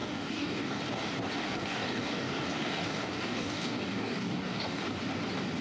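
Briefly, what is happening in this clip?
Heritage railway carriage running steadily along the track, heard from an open carriage window: a continuous rumble of wheels on rail with clickety-clack from the rail joints.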